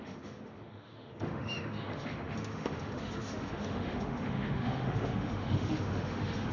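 Gosling and duckling chicks peeping: many short, high calls overlapping, starting about one and a half seconds in.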